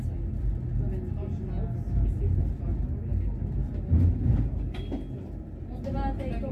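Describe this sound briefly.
Steady low rumble of the Stoos funicular car running along its rail track, with people's voices in the background.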